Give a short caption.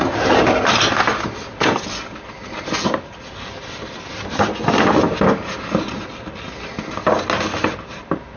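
A cardboard model-kit box being handled and opened, and a paper instruction sheet rustling as it is taken out and unfolded, in irregular bursts of crinkling.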